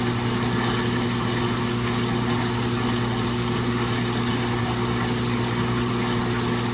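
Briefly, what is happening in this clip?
Reef aquarium equipment running: a steady low pump hum with a constant hiss of circulating water.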